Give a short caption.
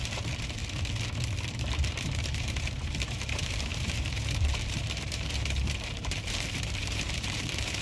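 Sleet and rain pelting the car's windshield and roof, heard from inside the cabin as a steady hiss with occasional louder ticks, over the low rumble of the car driving on a wet road.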